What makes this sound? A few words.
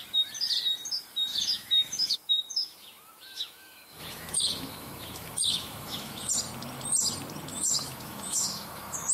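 birds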